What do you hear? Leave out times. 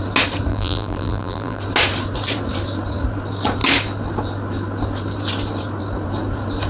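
Hands wrapping tape around the joined ends of a bent wire coat-hanger frame: scattered light clicks and taps of wire and tape being handled.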